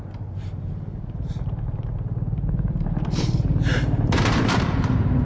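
Film soundtrack: a low rumble swells steadily in loudness, and several sharp, bright bursts break in over its second half.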